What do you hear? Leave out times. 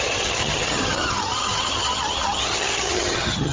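Metabo HPT D10VH2 800-watt corded drill boring into a wood block with a 3/4-inch installer's bit. The motor's whine sinks as the bit bites and climbs again as it frees up.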